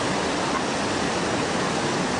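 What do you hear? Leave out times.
Whitewater rapids in a steep boulder creek: a steady rush of water tumbling over rocks, even and unbroken throughout.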